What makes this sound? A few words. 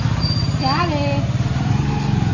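vehicle engine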